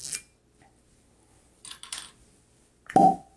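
Cork stopper pulled from a glass whisky bottle: a few faint scrapes as it is worked loose, then a single sharp pop with a brief hollow ring as it comes free, near the end.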